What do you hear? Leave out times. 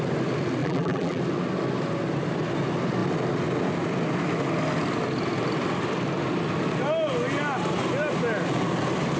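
A pack of quarter midget race cars' small single-cylinder Honda 160 engines running together as the cars lap a short oval, a steady, loud buzz that swells and fades as cars pass.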